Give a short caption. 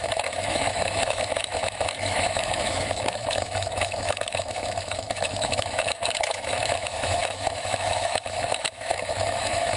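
Mountain bike descending a dirt trail, heard from a handlebar-mounted camera: a steady loud rush of wind and tyre rumble, with constant small clicks and rattles from the bike over bumps.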